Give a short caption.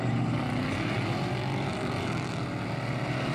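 Engines of four dirt-track race trucks under throttle at the green flag, a loud, steady drone whose pitch shifts as the pack accelerates through the turn.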